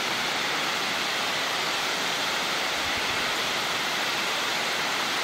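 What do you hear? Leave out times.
Steady rush of a waterfall's falling water, an even unbroken noise.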